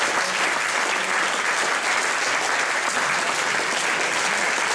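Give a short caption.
Audience applauding.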